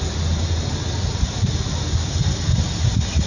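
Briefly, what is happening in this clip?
Steady high-pitched drone of insects.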